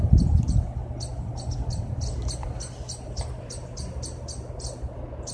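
Rapid high-pitched chirping, short calls repeating about four times a second, over a low steady rumble.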